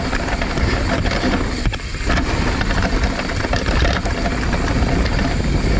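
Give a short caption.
Raw action-camera audio of a mountain bike riding a dirt trail: steady rolling noise of knobby tyres on dirt and stones.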